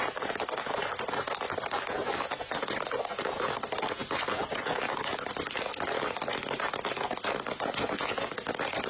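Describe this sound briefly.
Popcorn popping in hot oil in an open iron wok: a loud, dense sizzle packed with sharp pops and crackles.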